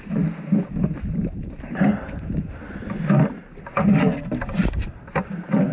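Footsteps of rubber boots on soft, wet, muddy ground, a dull thud about every half second at walking pace, with a few sharper clicks around three and a half to four and a half seconds in.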